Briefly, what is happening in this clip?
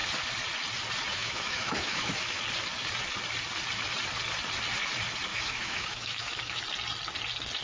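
A whole pompano shallow-frying in hot oil in a nonstick pan: a steady sizzle with fine crackling.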